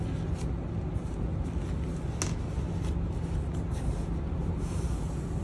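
Paper pages of a handmade junk journal rustling and brushing together as the book is handled and closed, with one sharp click about two and a half seconds in, over a steady low hum.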